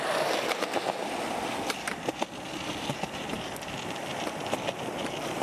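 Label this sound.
skateboard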